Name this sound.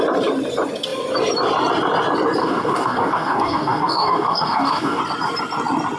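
construction machinery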